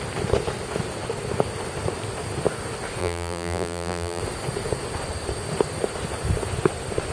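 Footsteps of someone walking at an easy pace, soft steps about two a second over a steady background hiss.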